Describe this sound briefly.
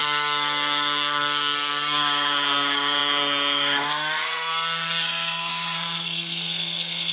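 CNC needle foam cutter running as it cuts foam board: a steady, pitched mechanical buzz from the needle drive and machine. Its pitch shifts a few times as the cut goes on.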